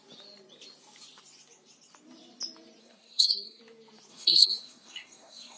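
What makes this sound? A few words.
lorikeet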